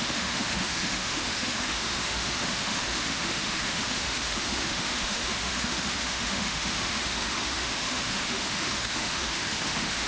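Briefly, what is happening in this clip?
Running water with a steady rush: water pouring into a pond, with no pauses or changes.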